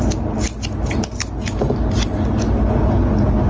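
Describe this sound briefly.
Masking tape and a small plastic model part being handled: irregular light clicks, rustles and crinkles as the tape is pressed and worked around the part, over a steady low hum.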